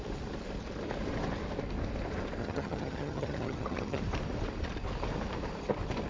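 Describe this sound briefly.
Mountain bike riding over a rough trail: a steady rush of tyre noise on dirt and stones, with frequent rattles and clicks from the bike.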